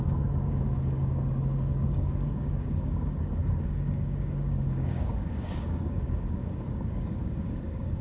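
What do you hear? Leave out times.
Steady engine and road rumble heard inside a moving car's cabin.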